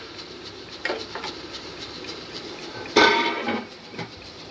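Steel cooking pot and lid being handled. A light clink comes at the start and a knock about a second in, then a louder metallic clang that rings briefly about three seconds in.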